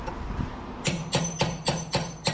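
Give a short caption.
Hammer striking a bolt extractor socket to drive it onto a rounded-off bolt on a car's front wheel hub.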